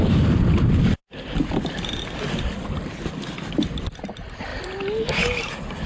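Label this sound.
wind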